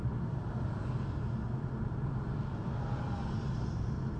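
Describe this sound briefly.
Steady rumble of road traffic: car engine and tyre noise.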